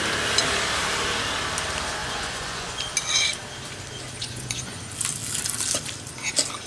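Spoons and cutlery clinking against plates and bowls as people eat, in short scattered clicks. Under them runs the steady drone of an engine, which eases off about four and a half seconds in.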